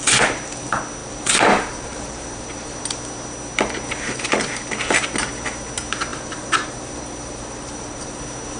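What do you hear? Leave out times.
A kitchen knife cutting raw white radish slices into cubes on a plastic cutting board: separate sharp knocks as the blade strikes the board.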